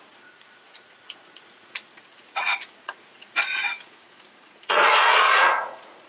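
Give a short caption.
Metal spatula scraping fried rice up off a Blackstone steel griddle top.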